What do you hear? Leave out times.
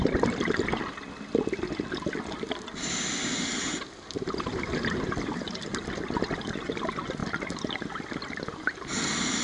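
Scuba regulator breathing heard underwater.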